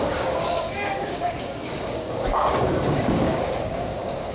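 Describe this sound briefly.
Bowling alley din: bowling balls rumbling down the lanes and pins crashing.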